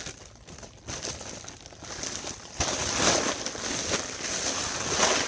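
Crinkling and rustling of a foil (Mylar) helium balloon as it is opened and held to the mouth to breathe in its helium, louder from about three seconds in.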